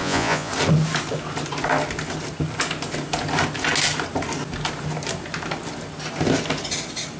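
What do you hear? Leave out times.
Clear glitter slime with pearl beads mixed in, squeezed, stretched and kneaded by hand, making irregular wet clicks and crackles.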